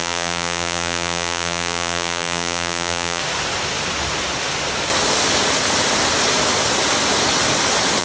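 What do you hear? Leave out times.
Small waterfall pouring off a rock ledge and splashing into the lake: a steady rushing hiss.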